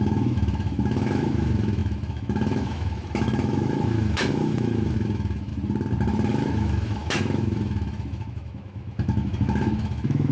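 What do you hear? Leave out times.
Royal Enfield Classic 350's single-cylinder engine revved up and down through an aftermarket performance exhaust, with sharp pops among the revs.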